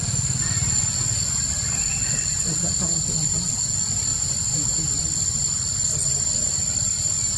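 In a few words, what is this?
insects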